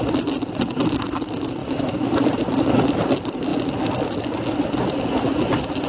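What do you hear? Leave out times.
Wind buffeting a bicycle-mounted camera's microphone on a fast road-bike descent, mixed with tyre and road noise from the asphalt.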